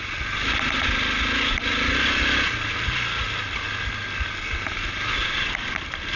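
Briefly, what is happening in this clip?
ATV engine running under way over rough snowy ground.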